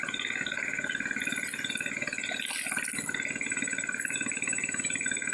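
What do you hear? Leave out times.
A small engine running steadily with a fast, even pulse, under a high, wavering chirping.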